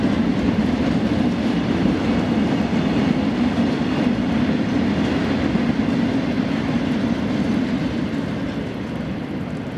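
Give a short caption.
A freight train of tank cars rolls past with a steady rumble and rail clatter.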